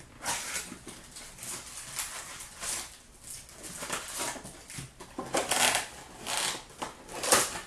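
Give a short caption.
An Upper Deck retail box of hockey card packs being opened and its foil packs handled and stacked on a glass counter: cardboard and wrapper rustling, scraping and light taps.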